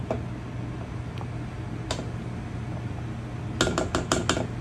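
Spatula working choux pastry dough in a stainless steel mixing bowl: a few light knocks, then a quick run of about six clinks near the end as it strikes the bowl. A steady low hum sits underneath.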